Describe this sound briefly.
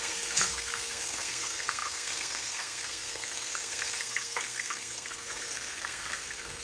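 Chicken pieces deep-frying in hot oil.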